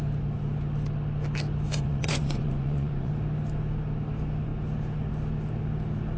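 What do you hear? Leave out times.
2021 RAM 1500 TRX's supercharged 6.2-litre Hemi V8 pulling steadily while driving.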